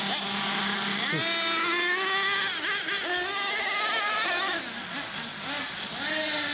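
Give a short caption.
Nitro RC monster trucks' small two-stroke glow engines revving hard and easing off over and over as they drive and hit the jump, pitch rising and falling.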